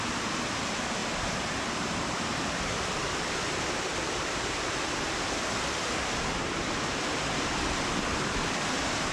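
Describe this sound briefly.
Small waterfall cascading down rock into a creek: a steady, unbroken rush of water.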